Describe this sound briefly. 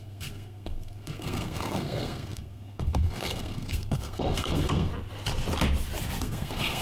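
A cardboard shipping box being opened by hand, with scattered knocks and scrapes of the flaps.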